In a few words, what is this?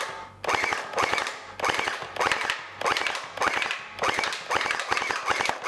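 gel blaster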